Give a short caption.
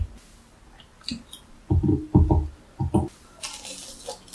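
Close-miked eating.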